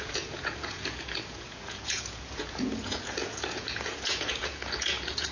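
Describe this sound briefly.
Eating sounds.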